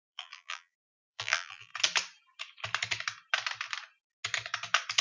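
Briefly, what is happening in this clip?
Typing on a computer keyboard.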